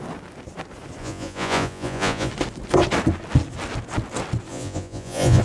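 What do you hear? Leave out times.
Fabric-covered cardboard panel being pushed, scraped and knocked against the wooden inside of a trunk, with irregular rubbing and sharp knocks. It is a tight fit, and the panel catches on tacky spray adhesive.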